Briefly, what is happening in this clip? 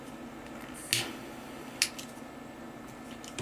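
Short rustles and clicks as fingers pull lengthwise threads out of a strip of organza ribbon: about six in all, two of them longer swishes and the rest sharp ticks, over a steady low hum.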